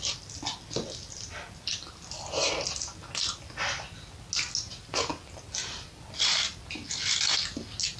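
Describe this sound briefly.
Close-up eating sounds of rice being eaten by hand: chewing and wet mouth smacks mixed with the soft squish of fingers working starchy rice.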